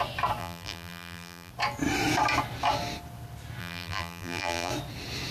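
Small metal wrench tightening a threaded plug in an air compressor tank's port: faint irregular clinks and scrapes, in three short bursts about two seconds apart as the wrench is turned and re-seated.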